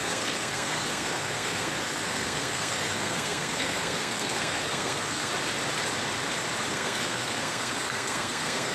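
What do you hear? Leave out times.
Steady rain falling on a pond and a wooden deck, an even, unbroken hiss of drops.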